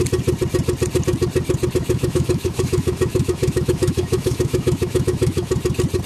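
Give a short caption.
Small engine of a motorized outrigger fishing boat running steadily at an even pace.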